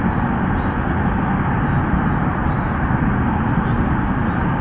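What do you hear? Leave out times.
Steady rushing background noise on an outdoor nest-camera microphone, with faint, brief high chirps of small birds now and then.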